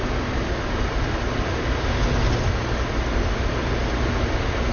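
Steady low rumble of a car's engine and tyre noise, heard from inside the moving car's cabin.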